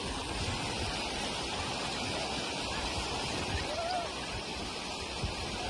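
Shallow river rushing over a rocky bed in small rapids: a steady, loud rush of water.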